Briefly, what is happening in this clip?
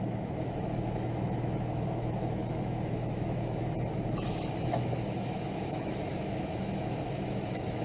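An engine idling steadily with an even low hum.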